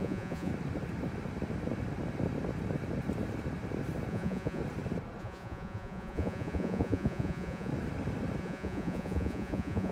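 Road and engine noise heard inside a moving car's cabin: a steady low rumble, with the higher hiss briefly thinning about halfway through.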